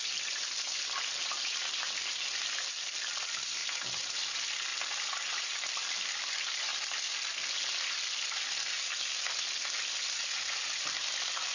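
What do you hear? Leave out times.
Egg-white and cornflour-coated chicken strips shallow-frying in hot oil in a non-stick pan: a steady sizzle.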